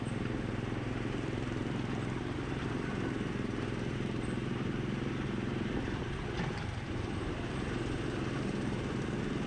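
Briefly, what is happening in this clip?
Small gasoline engine of a Tomorrowland Speedway car running steadily as the car drives along the track, a constant low drone heard close up from the car's hood.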